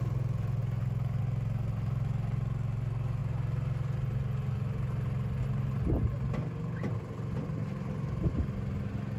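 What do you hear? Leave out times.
Single-cylinder engine of a two-wheel walking tractor running steadily as it pulls a trailer piled with hay bales.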